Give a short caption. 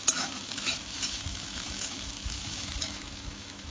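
Onion-and-tomato masala gravy sizzling in a cast-iron kadai as it is sautéed and stirred, with a dozen or so sharp clinks of the stirring utensil against the pan.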